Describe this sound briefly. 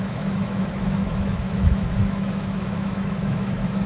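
A steady low electrical or fan-like hum.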